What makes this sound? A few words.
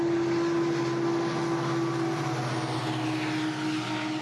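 diesel locomotive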